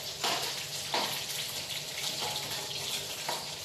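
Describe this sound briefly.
Tap water running steadily into a kitchen sink.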